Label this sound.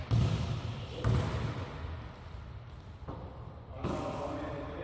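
basketball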